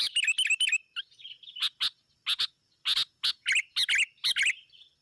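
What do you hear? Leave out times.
Sooty-headed bulbuls (kutilang) giving rapid, excited chattering calls: clusters of short, loud notes broken by brief pauses. This kind of noisy calling is used as a pikat lure to draw in rival wild bulbuls. A faint steady high whine runs underneath.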